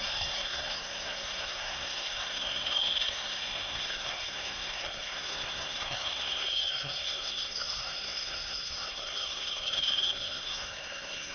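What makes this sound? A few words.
animal calls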